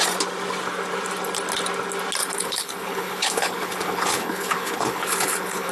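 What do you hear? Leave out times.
Sharp clinks and taps of glass and metal: a cut-glass tumbler, a glass jar with a metal screw lid and a metal straw handled on a wooden counter while a powdered green drink is mixed.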